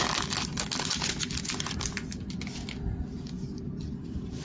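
Foil wrapper of a 2022 Prestige football card pack crinkling and tearing as it is peeled open, a dense crackle for about the first two seconds. After that come only faint handling sounds as the cards are taken out.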